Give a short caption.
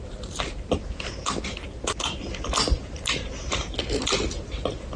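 Close-miked chewing and mouth sounds of a person eating rice, chole (chickpea curry) and puri by hand, with irregular wet clicks and smacks throughout.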